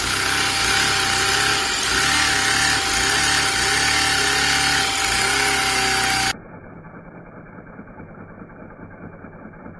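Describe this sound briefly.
Vacuum cleaner running with a steady whine while the suction drives a single-cylinder Lego vacuum engine, its piston clattering rapidly.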